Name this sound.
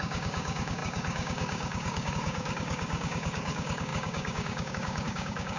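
hand tractor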